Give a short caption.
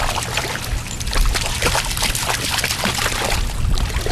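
Water splashing as a dog wades and lunges through shallow water chasing carp: a continuous run of quick, irregular splashes from its legs striking the surface.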